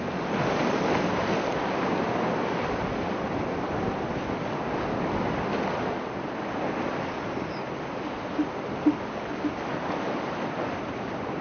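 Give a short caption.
Ocean surf washing steadily, with some wind noise.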